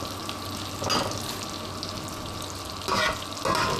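Bacon fat sizzling in a steel frying pan, with a few sharp scrapes and clinks of a metal spatula on the pan as the fried bacon is lifted out: one about a second in and three more near the end.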